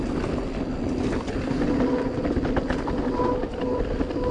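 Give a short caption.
Giant Reign E+1 electric mountain bike riding downhill on a dirt trail: steady wind rush and tyre roar with the bike rattling and knocking over bumps.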